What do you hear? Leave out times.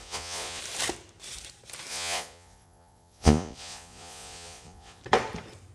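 A cardboard box being opened and unpacked by hand.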